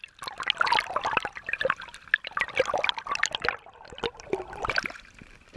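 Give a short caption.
Lake water sloshing and gurgling around a GoPro in its waterproof housing as it is held under the surface beside a rowboat, with many irregular knocks and splashes.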